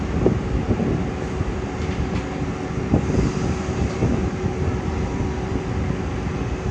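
Taiwan Railway E300-class electric locomotive standing with its equipment running: a steady whirring hum with one faint steady mid-pitched tone. Low, uneven wind rumble on the microphone over it.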